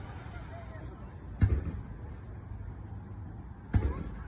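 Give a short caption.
Aerial firework shells bursting overhead: scattered booms.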